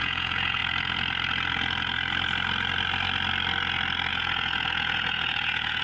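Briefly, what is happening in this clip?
Diesel engine of a 2007 Al-Ghazi farm tractor running steadily while it drags a rear leveling blade through loose sand.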